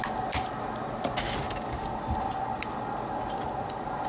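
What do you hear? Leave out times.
Slime being poked, squeezed and pressed by hand.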